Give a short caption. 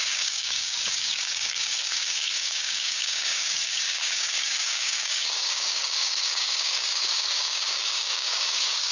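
Pork chops sizzling as they sear in hot oil in a metal pan: a steady, dense hissing crackle.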